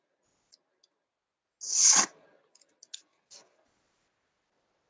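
A few light, sharp clicks, then a short loud rush of noise a little over one and a half seconds in, followed by a handful more clicks.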